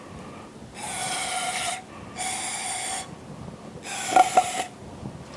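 Aerosol can of contact cleaner sprayed through a thin straw into the intake ports of a Yamaha F225 cylinder head, in short hissing bursts of about a second each, one after another, with a steady whistling tone. Two light clicks come during the burst about four seconds in. The spraying is a quick check for leaking intake valves.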